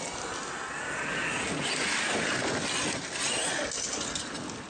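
Arrma Kraton EXB 8S RC monster truck with a brushless electric motor driving across a dirt woodland track, a rushing mechanical running sound that rises to its loudest a little over two seconds in, then eases off.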